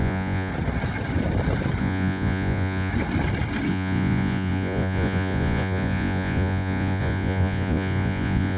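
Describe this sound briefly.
Kubota crawler combine harvester running as it cuts and threshes rice, a continuous engine and machinery drone with a steady low hum.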